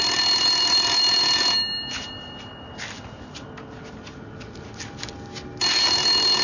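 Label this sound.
telephone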